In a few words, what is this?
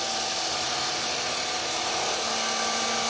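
chop saw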